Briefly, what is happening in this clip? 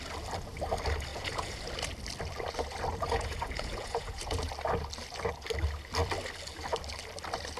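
Kayak paddling: the paddle blades dip and splash in choppy water over and over, with water dripping and lapping at the hull, over a low rumble of wind on the microphone.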